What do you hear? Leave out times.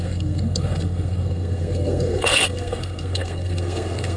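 Close-up sound of a rock climber on the move: hands and shoes scraping on rock and climbing gear clinking, over a steady low rumble.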